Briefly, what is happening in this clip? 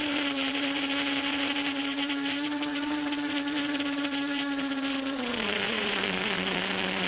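Steady whine from a 250-size FPV quadcopter's electric motors and propellers.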